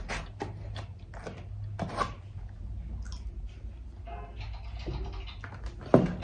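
A person eating soft cake off a fork: chewing and mouth sounds with small clicks of the fork, and one sharper knock near the end.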